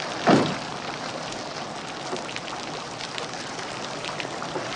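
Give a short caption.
Fountain water splashing steadily.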